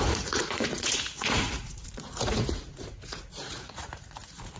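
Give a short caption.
Thick glossy slime being squeezed, folded and poked by hand, giving a quick irregular run of sticky pops and squelches.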